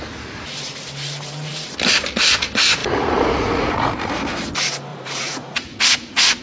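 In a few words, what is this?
scrubbing brush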